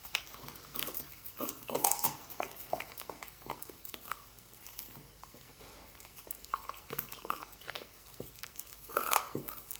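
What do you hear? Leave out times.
A dog gnawing and crunching pork trotter bones: irregular cracks, crunches and chewing clicks.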